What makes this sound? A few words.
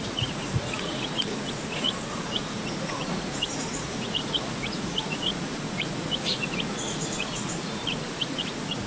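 chick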